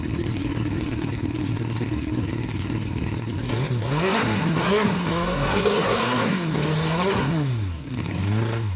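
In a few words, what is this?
motorcycle engine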